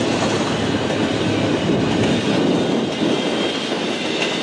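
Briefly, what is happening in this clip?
Double-stack container train rolling past, its steel wheels running steadily on the rails.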